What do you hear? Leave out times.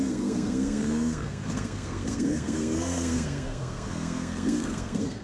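Dirt bike engine ridden hard, its pitch rising and falling again and again as the throttle is opened and closed, with wind noise on the microphone.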